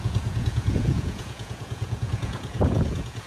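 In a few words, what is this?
engine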